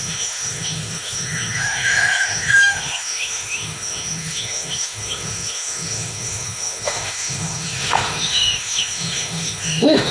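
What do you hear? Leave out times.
Insects trill steadily in the grass.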